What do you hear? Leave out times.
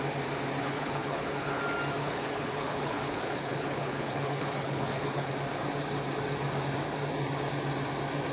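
Coach USA motorcoach's diesel engine idling with a steady low hum.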